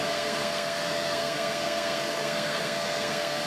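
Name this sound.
machine hum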